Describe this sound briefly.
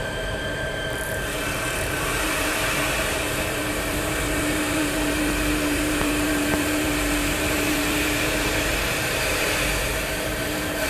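CNC wood lathe turning a wooden furniture leg: the cutters shave the spinning blank with a loud, steady hiss over the hum of the machine's motors.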